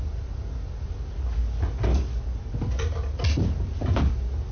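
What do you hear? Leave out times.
Kittens playing among toys and cat furniture.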